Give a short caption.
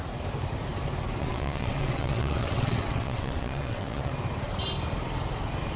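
Motorcycle engine running under wind and road noise as the bike rides through traffic and picks up speed.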